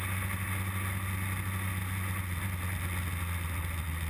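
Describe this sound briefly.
Motorcycle engine running on the open road with wind rushing over the microphone; its low note drops and climbs a few times as the throttle and gears change.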